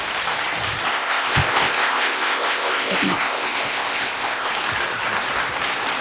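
Audience applauding, a steady round of clapping that starts as the speech ends.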